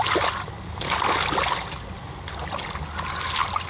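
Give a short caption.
Wet mud squelching and splashing under rubber boots as a person in a rubber suit gets up out of a muddy puddle and wades out.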